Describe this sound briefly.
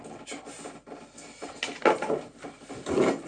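Plumbing hand tools and metal fittings being handled: irregular knocks, scrapes and clinks as a drain-off valve is worked loose and a copper pipe on a hose is offered up in its place.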